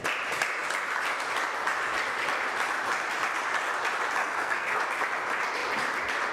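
A small audience applauding. A few scattered claps come first, then about half a second in they swell into steady clapping from the whole room.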